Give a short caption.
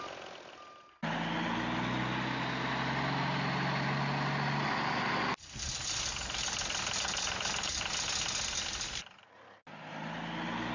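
Tractor engine sounds. A steady engine runs.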